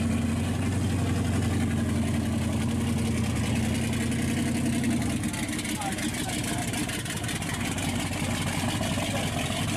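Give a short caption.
Classic muscle car and hot rod engines idling with a steady exhaust note.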